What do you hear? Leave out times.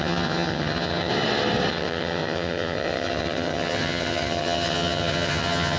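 John Deere 7230R tractor's six-cylinder diesel running under load while pulling a Väderstad Rapid seed drill through tilled soil.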